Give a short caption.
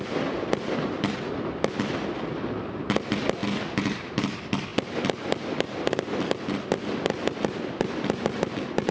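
Fireworks display.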